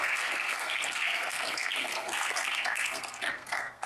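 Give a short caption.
Audience applauding.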